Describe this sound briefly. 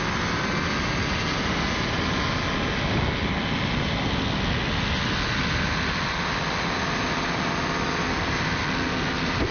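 Paramotor engine and propeller running steadily in flight, mixed with heavy wind noise; the engine's pitch drifts slightly up and down.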